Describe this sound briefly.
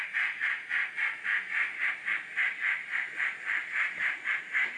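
Sound-decoder steam exhaust (Zimo decoder with Paul Chetter/Digitrains steam sound) from an O-16.5 narrow-gauge 0-6-0 model locomotive under way.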